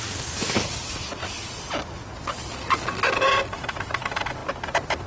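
A pole cup of dead red maggots and micro pellets is swished about and tipped over the water: a soft hiss at first, then scattered light clicks and drips as the bait spreads into the swim.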